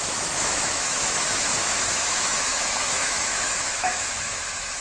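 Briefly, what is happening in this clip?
Water poured into a pot of hot ghee-roasted semolina for halwa, hissing and sizzling loudly as it hits the fat, the sizzle slowly dying down.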